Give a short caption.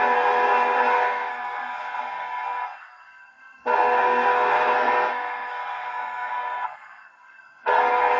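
BNSF locomotive's multi-chime air horn sounding the grade-crossing signal.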